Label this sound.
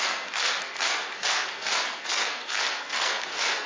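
audience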